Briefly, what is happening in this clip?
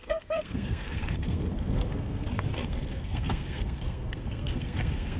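Wind buffeting the microphone of a mountain bike's point-of-view camera, with tyres rumbling over a dirt trail, during a fast downhill run. Scattered sharp clicks and rattles from the bike as it goes over bumps.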